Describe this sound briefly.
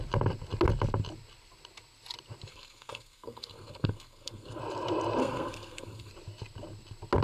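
Kayak being worked through fallen trees: irregular knocks and clicks of the hull and paddle against wood, with stretches of rubbing and water splashing.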